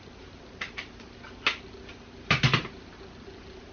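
A few light clicks and knocks from makeup tools being handled: two soft ticks about a second in, a sharper click just after, then a quick run of three louder knocks past halfway.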